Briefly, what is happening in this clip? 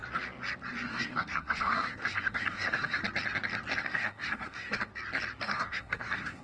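Domestic ducks quacking and calling over and over, many short calls overlapping, with a low steady hum underneath.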